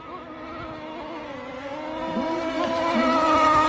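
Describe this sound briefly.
Radio-controlled racing hydroplanes running flat out, their high-pitched motor whine sweeping up and down in pitch as the boats pass close and draw away. The nearest passes come several times.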